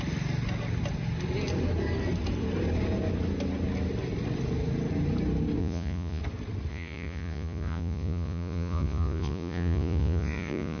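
Outdoor street ambience: people talking in the background over a steady low rumble, with a few light clicks.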